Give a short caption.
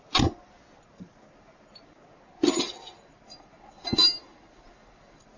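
Small metal tools working a thin metal band fitted onto a wooden axe handle on a stone anvil.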